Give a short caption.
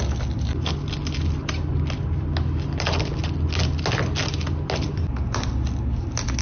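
Cracked iPhone XS Max back glass being chipped and scraped off the phone's frame with a metal-tipped hand tool: an irregular run of sharp crunching clicks and cracks as the glass breaks away. A low steady hum runs underneath.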